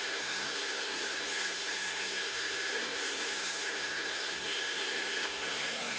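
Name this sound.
belt grinder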